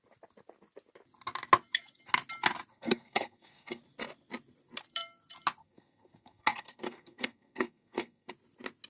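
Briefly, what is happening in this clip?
Chalk and clay being bitten and chewed close up.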